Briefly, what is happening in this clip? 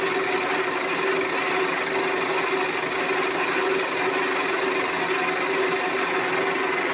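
Metal lathe running steadily while turning a metal disc held in its chuck: a continuous machine din with a steady, even hum-like tone throughout.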